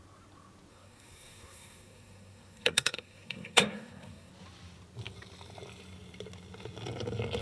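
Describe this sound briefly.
Sharp metal clicks and a clank as a stainless steel kettle is picked up and handled.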